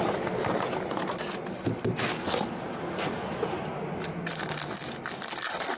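Trading-card box and foil pack being handled, with a few sharp taps in the first three seconds. From about five seconds in, the foil pack wrapper crinkles and tears as it is ripped open.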